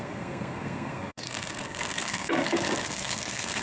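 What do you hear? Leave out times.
Oil heating in a pan for tempering.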